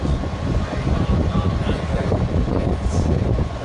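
Rumbling, rustling handling noise from a phone's microphone as the phone is moved about and rubbed against clothing, with many short, uneven low thumps.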